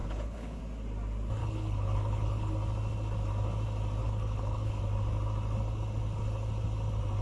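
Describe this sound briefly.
JCB 3DX backhoe loader's diesel engine running steadily while the backhoe digs and swings soil.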